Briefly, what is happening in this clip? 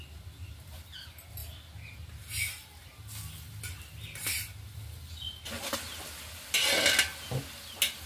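Open-air wood-fire cooking: birds chirp and cluck.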